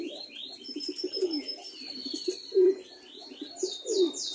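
Domestic pigeons cooing continuously. Above the cooing, a small bird gives runs of short, high chirps that fall in pitch, in groups of three or four.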